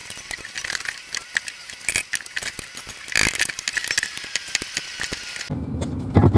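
Irregular metallic clinks, taps and scrapes of hand tools working at a log burner's flue joint and collar to break its fire-cement seal, with a few louder knocks near the end.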